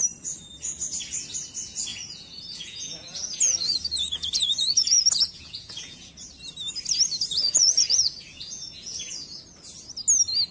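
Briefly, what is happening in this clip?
Cikrak daun (blereng), a small leaf warbler, singing.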